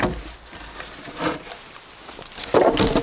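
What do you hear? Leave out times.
Pruning saw cutting through stripped wooden poles with fast, even back-and-forth strokes.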